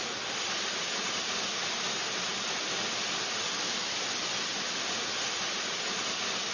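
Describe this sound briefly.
Waterfall and mountain stream.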